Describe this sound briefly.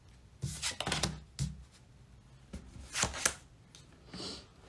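Tarot cards being handled and shuffled: irregular crisp card snaps and rustles, with a few louder slaps scattered through.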